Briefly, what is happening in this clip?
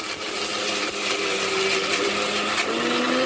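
Electric Indian mixer-grinder (mixie) with a small stainless-steel jar dry-grinding whole spices and dried red chillies into powder. After a few light clicks as the jar and lid are set.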